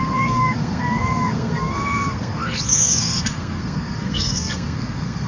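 Animal calls: a run of short, even-pitched whistling calls about a second apart, with two louder, high, rising squeals around the middle.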